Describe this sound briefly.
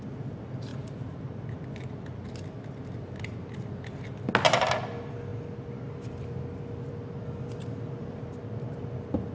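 Light clicks and rustles of enamelled copper coil wire being handled and pressed into the slots of a small single-phase gate-motor stator during rewinding.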